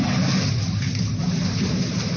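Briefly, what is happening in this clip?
Indoor floodwater flowing and sloshing across a floor, a loud steady rushing noise.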